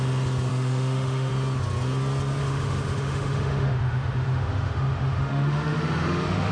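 Snowmobile engine running under way. It fades in at the start, dips in pitch about one and a half seconds in, then slowly climbs as the throttle is opened.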